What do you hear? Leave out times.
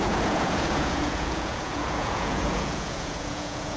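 Expressway traffic passing close by, a continuous loud rush of tyres and engines that swells as vehicles go past.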